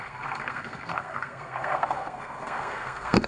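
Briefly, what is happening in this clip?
Grapevine leaves rustling and grape bunches being handled close by during hand-picking, with scattered sharp clicks and knocks.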